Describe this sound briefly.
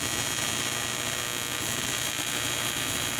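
TIG welding arc with a steady buzzing hiss.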